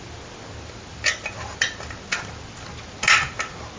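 Small metal clicks and taps of a screwdriver working the screws on a ceiling fan's motor housing, five scattered ticks with the loudest two near the end.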